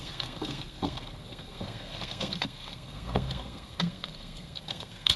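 Jeep crawling over a rough dirt track in four-wheel drive, heard from inside the cab: a low engine rumble with scattered knocks and rattles as the body jolts, and a cluster of louder knocks near the end.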